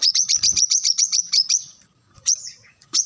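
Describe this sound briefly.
Brown-throated sunbird (kolibri kelapa) singing.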